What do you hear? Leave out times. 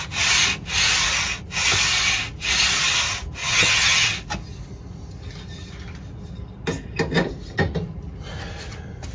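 Sanding block rubbing back and forth on the wooden sheeting of a model glider's wing, taking it down flush.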